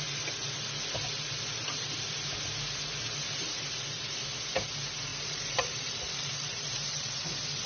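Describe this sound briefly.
Thin slices of meat sizzling steadily on the ridged plate of an electric grill, with a few short light clicks scattered through.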